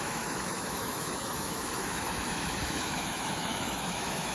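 Water pouring over a small concrete weir and splashing into the pool below: a steady rushing.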